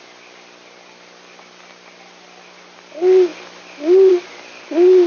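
An owl hooting: three short single hoots about a second apart, starting about halfway in, over a faint steady soundtrack hum.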